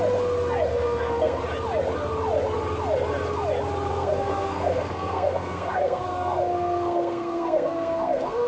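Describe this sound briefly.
Fire truck sirens heard from inside the cab.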